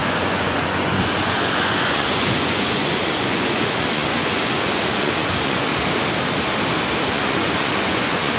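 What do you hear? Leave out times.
Fast mountain stream rushing over rocks: a steady rush of white water.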